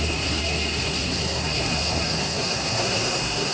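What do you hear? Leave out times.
B-1B Lancer bomber's General Electric F101 turbofan jet engines running on the ground: a steady high-pitched whine over a low rumble.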